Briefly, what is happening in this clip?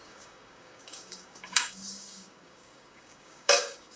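Small metal hand tools and tiny screws clicking and clinking against an open laptop and a wooden workbench as a logic board is unscrewed. There are several sharp clicks at uneven intervals with quiet gaps between them.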